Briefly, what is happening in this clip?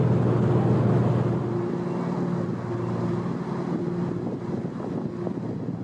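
Engines of a harbour cruise boat running steadily under way, heard from on board over a steady hiss of water and air. The engine note shifts several times.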